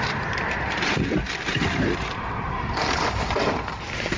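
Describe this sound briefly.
Shopping cart being unloaded into a car's open rear cargo area: clatter and knocks from handling.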